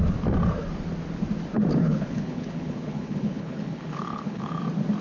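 Two sharp knocks near the start, then three short, high whimpers from a six-week-old Airedale Terrier puppy in quick succession near the end.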